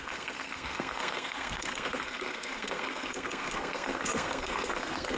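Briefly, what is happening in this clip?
Mountain bike tyres rolling over a gravel road: a steady crunch with many small, irregular clicks of stones under the tyres.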